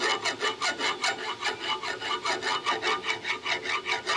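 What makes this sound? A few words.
file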